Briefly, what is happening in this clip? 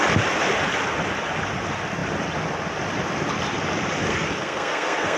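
Small waves washing over shoreline rocks.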